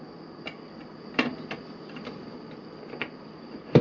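Scattered clicks and knocks of hard plastic parts as an AEG BS 12 C2 cordless drill's motor, gearbox and switch are fitted into their plastic housing shell. There are about six of them, the loudest a dull thud about four seconds in, over a faint steady high whine.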